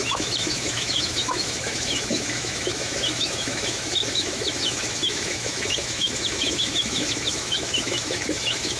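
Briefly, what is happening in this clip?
Four-week-old Sebright bantam chicks peeping continuously in many short, high, falling notes, with a hen clucking now and then.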